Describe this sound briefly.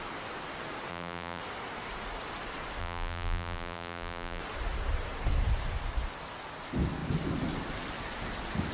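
Steady rain falling, an even hiss.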